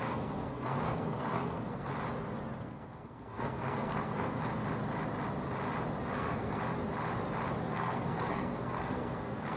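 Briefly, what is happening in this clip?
Hino 500 series truck's diesel engine running, with the belt-driven cooling fan spinning on its newly fitted fan clutch.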